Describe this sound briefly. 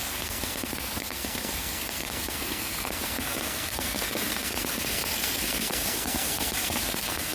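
Steady rain falling, with many separate drops striking and splashing on surfaces in a dense, irregular stream of small taps.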